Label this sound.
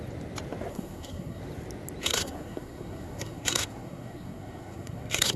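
clicks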